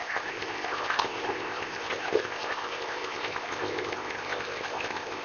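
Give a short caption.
Shallow rocky creek running over and between boulders, a steady watery rush.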